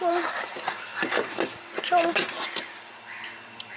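A few light knocks and clicks as a painted wooden panel is handled and pressed into place against a cabinet, with two short wordless vocal sounds.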